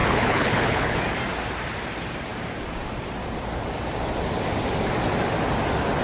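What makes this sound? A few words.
ocean waves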